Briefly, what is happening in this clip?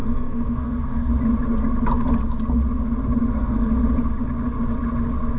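1957 Morris Minor's small four-cylinder A-series engine running steadily while driving, heard from inside the cabin: an even drone over low road rumble.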